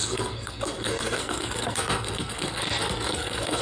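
Rapid, irregular plastic clicking and clacking of a Rock 'Em Sock 'Em Robots toy as two players mash the punch buttons on its handles.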